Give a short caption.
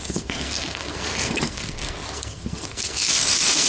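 Rustling and light clicks of foam duck decoys being rigged with cord and nut weights by hand.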